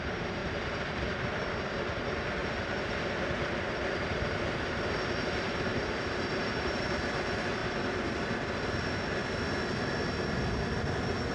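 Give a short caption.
A Boeing 747-200's four jet engines running steadily as it taxis. The sound is a continuous whine made of several high, steady tones over a low rumble.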